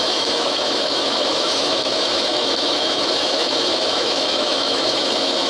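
Chicken frying in oil and masala in an aluminium karahi: a faint, steady sizzle and bubble of hot oil.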